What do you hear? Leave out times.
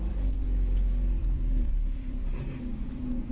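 Scania OmniCity N230UD double-decker bus's diesel engine running under way, heard from the upper deck: a steady low rumble whose note rises and falls with the throttle.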